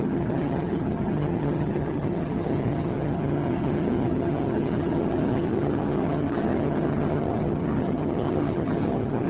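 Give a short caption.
Yokohama Municipal Subway 3000A-series train running at speed, heard from inside the car: a steady loud rumble of wheels on rail, with an occasional clickety-clack from the rail joints.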